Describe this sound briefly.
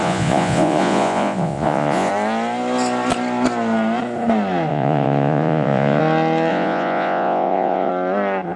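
Hillclimb race cars accelerating hard up a mountain road one after another at full throttle. Their engine notes climb through the revs and drop back at each gear change.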